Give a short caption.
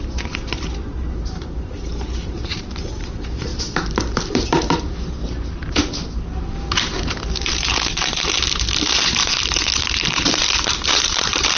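Clear plastic wrapper of a Score football trading-card pack being torn open and crinkled by hand. A few sharp clicks come first.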